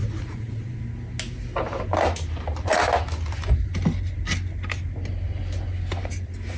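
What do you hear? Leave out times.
Workbench handling noises: scattered clicks and short rustles.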